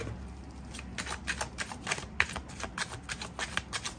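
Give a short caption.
A deck of tarot cards being shuffled by hand.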